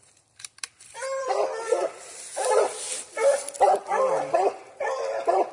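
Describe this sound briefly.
Coonhounds barking repeatedly at the base of a tree where they have treed a raccoon.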